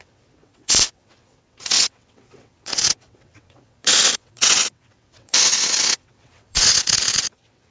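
MIG welder tacking a steel tube go-kart frame: about eight separate bursts of arc crackle, the first few very brief and the later ones up to over half a second, with quiet between.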